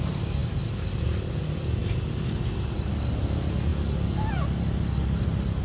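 An insect, cricket-like, chirps steadily at a high pitch, about four pulses a second, over a constant low outdoor rumble. About four and a half seconds in, a single short squeak with a falling pitch.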